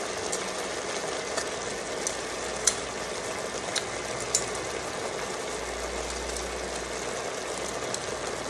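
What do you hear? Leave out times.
Tomato-and-onion broth simmering in an enameled cast-iron pot, a steady bubbling hiss. A few short clicks and knocks stand out.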